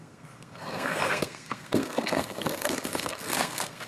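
Clear plastic shrink-wrap being torn off a trading-card hobby box, crinkling with sharp crackles and snaps that start about half a second in.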